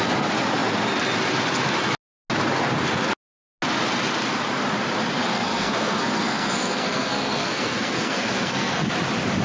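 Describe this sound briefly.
City street traffic.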